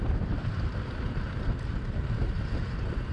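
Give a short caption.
Wind buffeting the microphone: a steady low rumble without any clear pitch.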